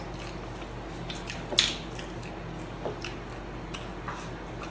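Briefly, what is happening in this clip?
Eating sounds: chewing and scattered small clicks from handling nuggets and plastic sauce cups, over a steady low room hum.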